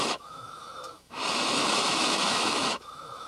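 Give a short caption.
A man blowing long, steady puffs of breath onto the smouldering ember inside a piece of tinder fungus, about ten blows with short pauses to breathe in between. The blowing feeds air to the glow to grow it into a bright ember.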